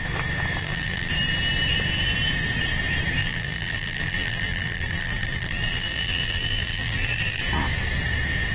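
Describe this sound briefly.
Tropical forest insects droning steadily at several high pitches.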